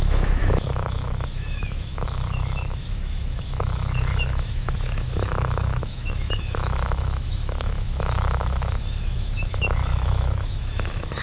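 Domestic cat purring, a low steady rattle that swells and eases in stretches of about a second, as with each breath. Faint short high chirps are scattered above it.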